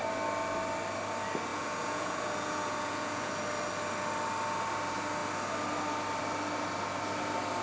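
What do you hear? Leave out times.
CNC steel-sheet leveling and shearing line running.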